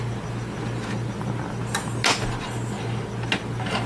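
A PS3's hard drive in its metal caddy being pulled out of the console's drive bay: one sharp click about two seconds in, with fainter clicks near the start and near the end, over a steady low hum.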